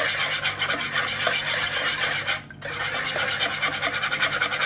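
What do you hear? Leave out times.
A wire whisk beating eggs and water in a plastic bowl: rapid, rhythmic strokes that pause briefly a few times. The eggs are being whisked until fully broken up.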